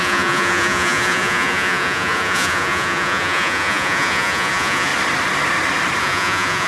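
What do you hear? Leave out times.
Hot-air gun running steadily, its fan blowing a rushing stream of hot air through newspaper to fuse a seam in plastic sheeting.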